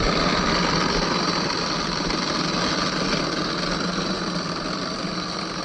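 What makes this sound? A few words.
hedge trimmer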